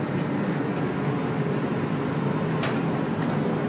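Sacramento Regional Transit light-rail train arriving at the platform: a steady rumble of wheels and motors, with one short click about three seconds in.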